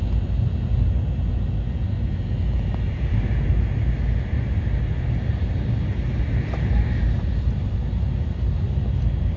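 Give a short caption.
Steady low rumble of a Shinkansen bullet train running at speed, heard inside the passenger cabin, with a faint high hiss and a few light clicks.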